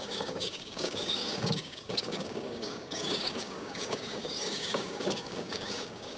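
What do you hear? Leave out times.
Radio-controlled monster trucks racing on a dirt track: a motor and drivetrain whine, tyres scrabbling and throwing dirt, and sharp knocks as they run over the ramps.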